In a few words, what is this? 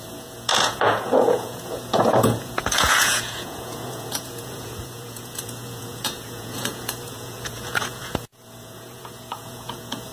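hand tools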